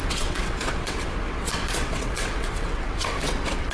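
A deck of tarot cards being shuffled hand over hand: a run of quick, irregular card flicks and slaps.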